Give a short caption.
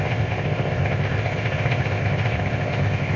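Dodge Challenger SRT Hellcat's supercharged 6.2 L HEMI V8, its exhaust fitted with Dynomax 24250 in place of the stock mid mufflers, idling loudly.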